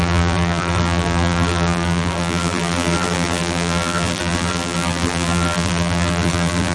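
Steady low rumble of airport ramp machinery around a parked airliner, heard from the jet bridge. Over it a short high warning beep repeats about every three-quarters of a second, like a ground vehicle's reversing alarm.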